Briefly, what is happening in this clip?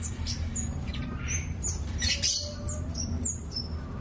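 Scarlet-headed flowerpecker (kemade) calling in quick runs of very high, thin chirps, each note a short slide in pitch, over a steady low hum.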